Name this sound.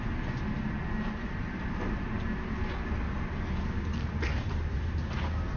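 footsteps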